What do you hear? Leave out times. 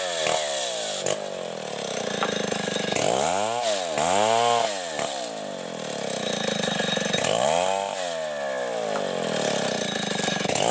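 Two-stroke STIHL chainsaw ripping lengthwise through a coconut-palm trunk. The engine pitch sags and climbs back again and again as the chain bites into the wood and frees up.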